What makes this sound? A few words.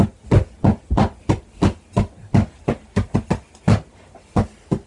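drumsticks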